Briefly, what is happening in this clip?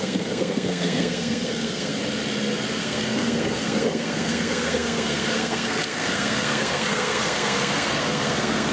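Nissan GU Patrol 4WD's engine working under load as it climbs a steep rocky track, with knocks and crunches from the tyres on rock and loose stones.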